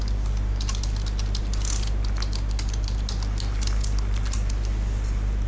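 A computer keyboard being typed on: a quick run of key clicks entering a password, from about half a second in until near the end, over a steady low hum.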